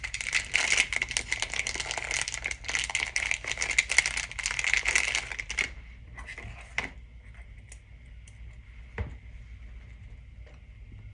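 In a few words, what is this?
plastic packaging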